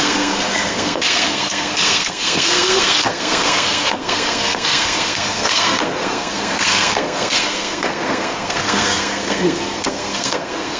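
Meat cleaver chopping through roast pork and bone onto a thick wooden chopping block: a dozen or so sharp chops, irregularly spaced, over steady background noise.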